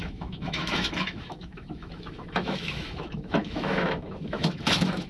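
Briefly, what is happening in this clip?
Wind on the microphone and water washing against the hull of a small open fishing boat, with a few sharp knocks early on deck and several rushing, rustling bursts as the angler handles a freshly landed fish.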